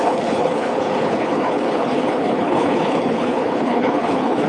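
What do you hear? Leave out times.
Interior running noise of a Fukuoka City Subway 1000N series train car: a steady noise of wheels on rail with a constant whine through it, holding even throughout.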